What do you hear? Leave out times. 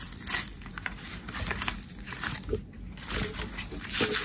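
Foil-lined cardboard Pringles tube being torn and peeled off a cylindrical soap loaf in strips, giving irregular tearing and crinkling throughout.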